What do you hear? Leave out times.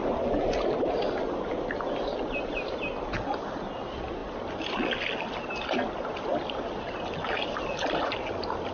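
Shallow river water running over a stony riffle, a steady rushing with occasional small splashes and clicks.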